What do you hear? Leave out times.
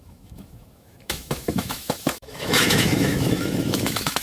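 Glass bottles and other objects dropped from a height smashing onto stone paving tiles: a series of loud crashes with breaking glass, each dying away before the next.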